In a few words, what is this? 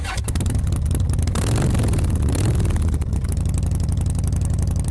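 motorcycle engine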